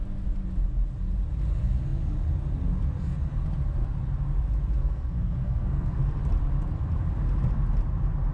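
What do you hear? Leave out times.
Car engine and tyre noise heard from inside the cabin: quiet while stopped at a traffic light.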